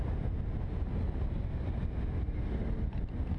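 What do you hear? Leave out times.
Motorcycle riding at speed: heavy wind rumble on the microphone over the engine, whose note climbs in several short rising sweeps.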